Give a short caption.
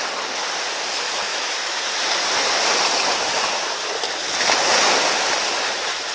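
Cessna Citation CJ1's twin Williams FJ44 turbofans at takeoff power, heard from well down the runway as a rushing roar with a steady high whine on top, wavering in level.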